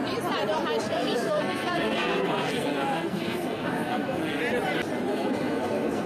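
A crowd of shoppers chattering, many voices talking over one another at a steady level.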